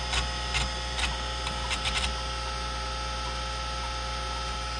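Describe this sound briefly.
MiniScribe 6053 MFM hard drive seeking while chkdsk scans the disk.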